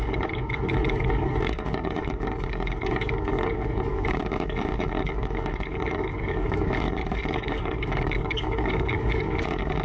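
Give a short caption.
TEM2 diesel shunting locomotive running steadily under way, its engine a loud, even rumble with many faint ticks and crackles over it.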